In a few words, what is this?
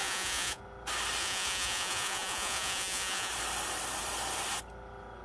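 airbrush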